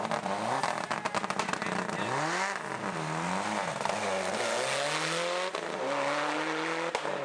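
Rally car engine revving hard through a corner, its pitch dipping and rising with the throttle, with a rapid series of sharp cracks about half a second in. It then climbs through the gears as it pulls away, its rising pitch broken by two gear changes.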